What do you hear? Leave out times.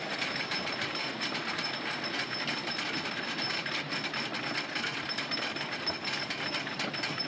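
Wooden roller coaster train rolling out of the station and climbing the chain lift hill, clattering steadily with a dense run of clicks.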